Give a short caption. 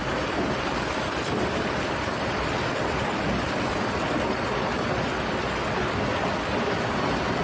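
Disc roller screen running under load: stones and mud tumbling and rattling over the rotating disc shafts in a dense, continuous clatter, with a faint steady tone underneath.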